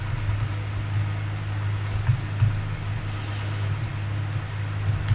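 Scattered clicks and taps of a computer keyboard and mouse, bunched about two seconds in and again near the end, over a steady low hum.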